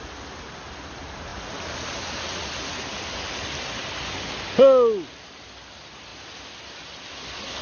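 Stream water rushing steadily, with one short, loud call about four and a half seconds in that falls in pitch.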